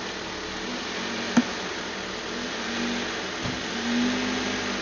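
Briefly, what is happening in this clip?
A 2017 Honda Civic LX's four-cylinder engine running at idle.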